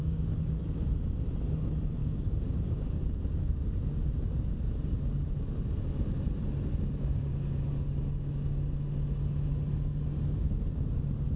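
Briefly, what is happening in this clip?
BMW S1000XR's inline-four engine pulling at steady revs.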